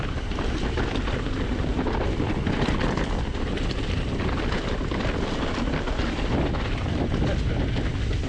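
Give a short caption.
Wind buffeting the microphone of a mountain bike descending dirt singletrack at speed, with steady tyre noise and frequent knocks and rattles from the bike over roots and rocks.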